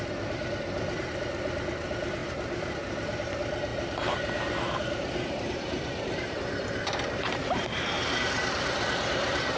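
Harley-Davidson Street Bob 114's Milwaukee-Eight 114 V-twin running steadily at low revs as the motorcycle moves off slowly. A few short sharp clicks come about halfway through and again about three-quarters of the way in.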